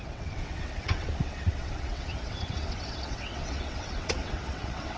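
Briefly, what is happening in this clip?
Birds chirping over a faint low rumble from an approaching electric-hauled express train, the rumble slowly growing louder, with a few sharp clicks.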